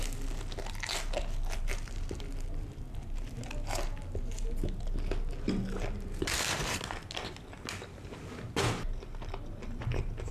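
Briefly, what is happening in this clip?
Close-miked biting and chewing of a crispy-baked chicken wrap: sharp crunches of the toasted shell at the bites.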